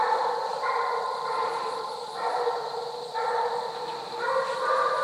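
Distant Redbone coonhounds barking treed, several drawn-out barks of about a second each: the dogs are telling that they have the raccoon up a tree.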